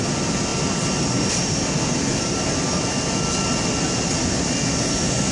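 Steady rush of jet noise with a few thin, steady high whines, heard from the jet bridge at an aircraft's open door.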